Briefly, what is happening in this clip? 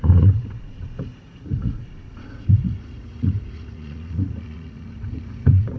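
Irregular knocks and thumps on the plastic hull of a Native Watercraft Slayer Propel 10 pedal kayak, carried straight into a camera mounted on the boat.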